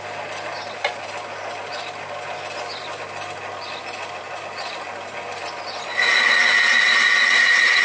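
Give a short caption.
Sieg SC3 mini lathe running while a boring tool takes a light finishing cut inside an aluminium cylinder held in a four-jaw chuck.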